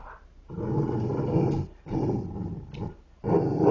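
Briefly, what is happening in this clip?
Dogs "talking": a string of short growling, grumbling vocal sounds.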